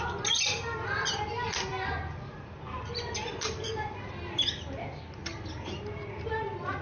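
Small utility knife paring a green mango scion, a few sharp clicks and short scrapes as slivers are shaved off to thin the cut end for grafting. Faint voices are in the background.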